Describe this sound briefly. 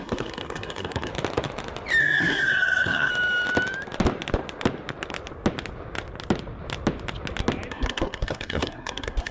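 Fireworks going off: a steady run of crackling pops and sharp bangs from a spark fountain and small aerial shells.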